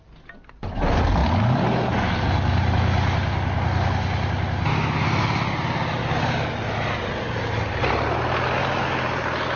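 A main battle tank driving fast over sand. Its diesel engine revs up about a second in, then runs hard and steady under the noise of its tracks.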